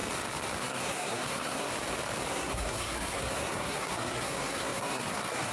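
Heavy summer thunderstorm rain coming down hard and falling steadily on a tarp shelter overhead.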